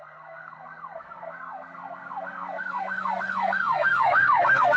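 Emergency vehicle siren in a fast yelp, each cycle a quick falling sweep, about three a second, over a low engine hum. It grows steadily louder as the vehicle approaches and is loudest near the end.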